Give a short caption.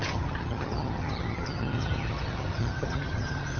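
Outdoor ambience: birds chirping over a steady low rumble.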